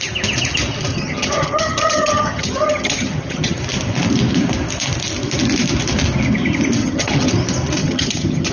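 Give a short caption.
Wood fire crackling and popping with many sharp snaps over the low, steady rush of the flames. Birds call in the background.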